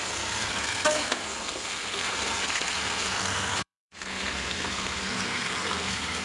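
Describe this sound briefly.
Potato, green bean and cauliflower pieces sizzling as they fry in hot oil in a kadai, with a steel spatula stirring and clinking against the pan now and then.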